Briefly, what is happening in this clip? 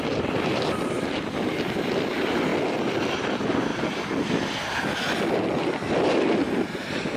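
Boeing 737-800's CFM56-7B turbofan engines running as the jet rolls along the runway: a steady, broad rushing noise.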